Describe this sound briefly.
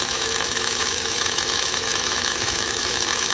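Flux-cored arc welding with self-shielded E71T-8 (NR-232) wire: a steady, even crackle of the arc that runs without a break.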